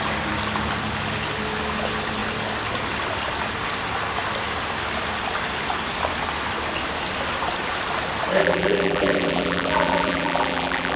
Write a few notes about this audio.
Stream and bike trail pass through this tunnel.